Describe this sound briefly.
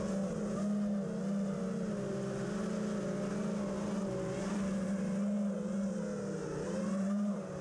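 FPV quadcopter's electric motors whining, the pitch wavering up and down with the throttle.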